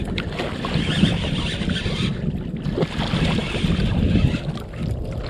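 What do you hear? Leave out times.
Water splashing and sloshing as a hooked redfish thrashes at the surface close to a kayak, with a low wind rumble on the microphone.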